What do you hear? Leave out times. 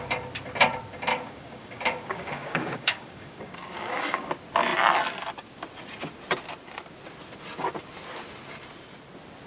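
Scattered knocks and clicks of a person moving about an aluminium ladder and scaffold plank, with clatter and rustling as cedar shingles and tools are handled.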